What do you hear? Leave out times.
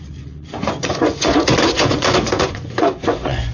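Lid of a metal pail dust bin being unfastened and worked off, with many irregular metallic clanks, clicks and rattles.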